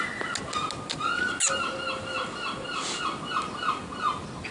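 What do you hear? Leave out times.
A bird calling in a long run of quick repeated notes for most of the time.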